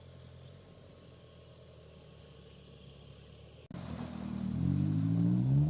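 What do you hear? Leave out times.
Off-road 4x4 SUV engines revving hard through mud and water, the pitch swinging up and down with each burst of throttle, with water splashing.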